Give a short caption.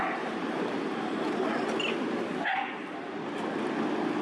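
A dog barking in short single barks, four in all.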